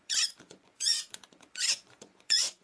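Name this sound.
toy noodle press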